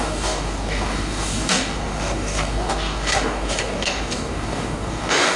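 Metal clanks and clicks as the round steel door of an OCA laminator's built-in bubble-remover pressure chamber is swung shut and its clamp latched. The clicks come in a quick run from a little past a second in, and a louder short burst of noise follows near the end, over a low steady hum.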